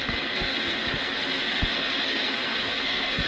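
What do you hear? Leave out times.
A steady, loud rushing noise from a film clip's soundtrack played over the room's speakers.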